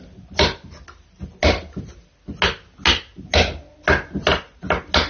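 Abacus beads clicking as a hand flicks them up and down their rods against the frame and middle bar: about a dozen sharp clicks, unevenly spaced.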